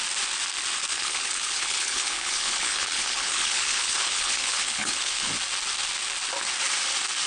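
Chicken thighs with chopped garlic and ginger sizzling steadily in hot oil in a cast-iron pan. A few short scrapes and clicks of a spatula against the pan come in the second half, where the sizzle briefly gets louder.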